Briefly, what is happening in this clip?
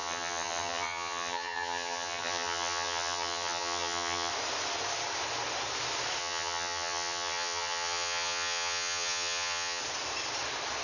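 Steady, loud roar of idling diesel fire engines and street traffic.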